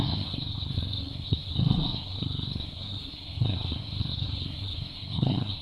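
British Shorthair cat purring, a faint, steady low rumble that swells in a regular rhythm about every two seconds.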